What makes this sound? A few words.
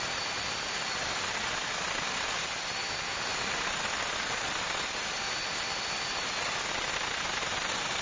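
angle grinder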